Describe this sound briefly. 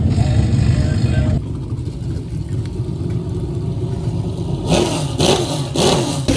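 Race car engines running, their low steady sound changing abruptly several times.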